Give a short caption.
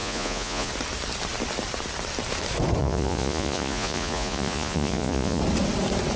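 Steady rain falling on the ground and vegetation, with two rolls of thunder.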